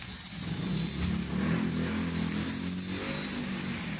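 A motor vehicle engine running nearby: a low hum that swells about a second in, shifts pitch slightly and eases off, like a vehicle passing on the road. Under it, chicken fat faintly sizzles on the glowing charcoal.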